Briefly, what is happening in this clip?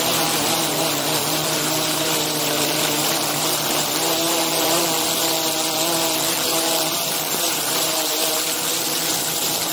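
DJI Inspire 2 quadcopter's motors and propellers, loud and close to the microphone of the 360 camera it carries: a steady whine of several tones over a strong hiss.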